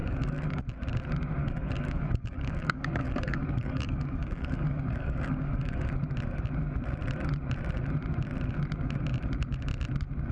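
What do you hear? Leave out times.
Steady wind rush buffeting the camera's microphone as a road bicycle rides fast in a racing group, with rumble from the tyres on the asphalt and a few short knocks.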